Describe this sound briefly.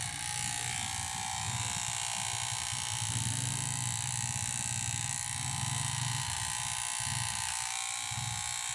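Electric hair clippers buzzing steadily as they cut a man's hair.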